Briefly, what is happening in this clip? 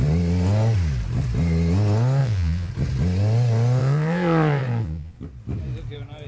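Kawasaki Z1000 inline-four motorcycle engine being revved in about four throttle blips, its pitch climbing and falling back each time.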